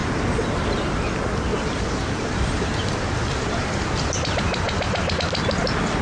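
A rapid run of about a dozen sharp clicks from feeding birds at close range, lasting under two seconds about halfway in, over a steady outdoor hiss with a few faint chirps.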